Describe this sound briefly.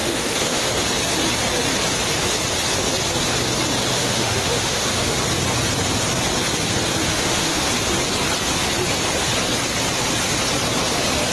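Heavy rain pouring steadily onto a flooded street.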